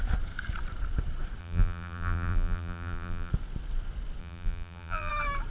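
A man's short, high-pitched yelp about five seconds in, the start of his cry as the pike he is releasing bites his hand. Under it, a low rumble and a few soft knocks from handling.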